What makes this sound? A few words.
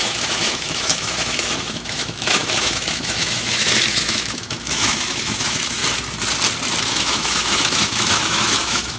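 plastic bag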